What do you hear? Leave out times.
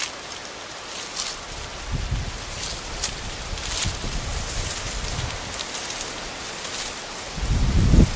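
Hands scraping and sifting through loose, dry soil and roots to unearth small ñampi tubers, with scattered soft crackles and rustles.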